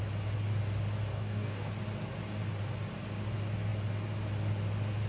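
A steady low hum with an even faint hiss over it: continuous background noise from a machine or appliance running in the room.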